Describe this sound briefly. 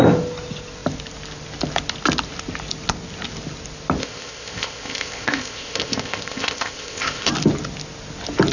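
Wooden spoon stirring egg yolks into a thick sauce in a saucepan: soft, irregular wet slaps and light taps of the spoon against the pan.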